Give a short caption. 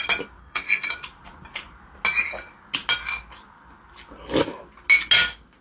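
Metal spoon clinking and scraping against a porcelain soup bowl: a scatter of short sharp clinks, some with a brief ring.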